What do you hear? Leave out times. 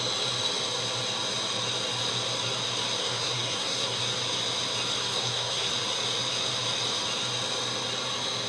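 Large metal lathe running and taking the final cut on a rough-cast piston for a 1912 Rumely 15-30: a steady machining noise with a low hum and a high whine.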